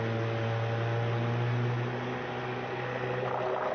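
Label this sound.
motor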